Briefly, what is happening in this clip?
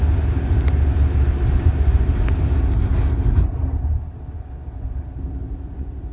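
A 2016 Gillig Low Floor hybrid-electric bus under way, heard from inside the cabin: a low rumble of drivetrain and road noise with a steady hum.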